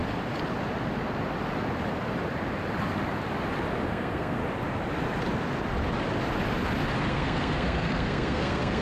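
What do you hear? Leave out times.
Whitewater rapids rushing loud and steady around a kayak, with spray splashing over the camera.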